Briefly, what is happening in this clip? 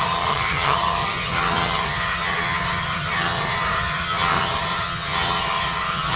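Cordless dog grooming clippers fitted with a guard comb running steadily with a constant hum as they are worked through a puppy's fine, fluffy coat.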